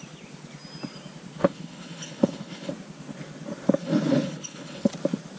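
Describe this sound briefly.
Scattered light clicks and knocks of a baitcasting rod, reel and lure being handled on a boat deck.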